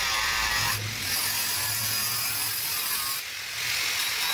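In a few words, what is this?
angle grinder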